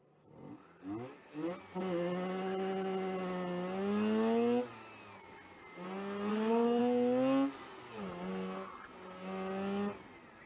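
Mazda RX-8's two-rotor rotary engine, heard from inside the cabin, launching from idle and revving hard under full throttle. Its note rises and falls three times as the throttle is lifted and reapplied through an autocross course. Tyres squeal briefly in a corner about halfway through.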